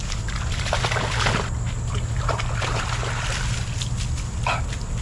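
Mini labradoodle puppy splashing through shallow creek water, in quick irregular splashes, over a steady low rumble. A brief squeak comes about three-quarters of the way through.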